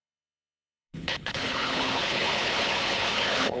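Silence for about a second, then the steady noise of an Extra 300L aerobatic airplane in flight cuts in suddenly: engine and airflow as heard in the cockpit. A man's voice begins near the end.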